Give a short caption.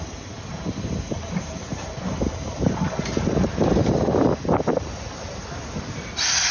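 C62 steam locomotive moving slowly under its own steam, with irregular low rumbling and knocks from the engine.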